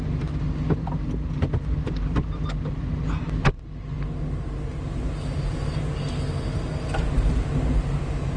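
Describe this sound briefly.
Kobelco 350 excavator's diesel engine running steadily, heard from the cab, with scattered clicks and knocks as the boom moves the hydraulic hammer into position.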